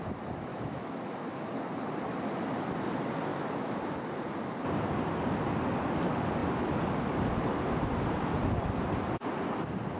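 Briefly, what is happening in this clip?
Fast mountain river rushing over rocks in whitewater rapids: a steady, even rush of water noise. Its level jumps abruptly a few times.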